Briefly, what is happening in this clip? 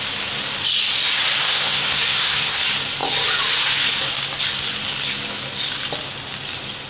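Chili-oil broth sizzling and bubbling in a wok, stirred now and then with a metal ladle.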